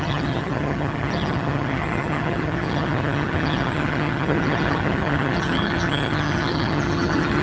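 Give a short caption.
Diesel freight locomotives running at low speed in the distance.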